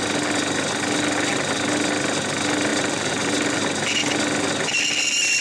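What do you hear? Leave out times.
Small metal-working lathe running steadily with a faint regular pulse.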